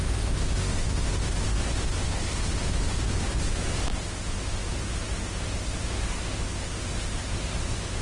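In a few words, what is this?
hiss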